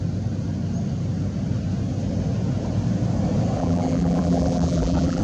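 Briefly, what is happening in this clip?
Steady rumble of road traffic.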